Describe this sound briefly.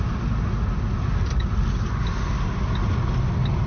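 A car driving along, with a steady low rumble of road and engine noise and a few brief swishes.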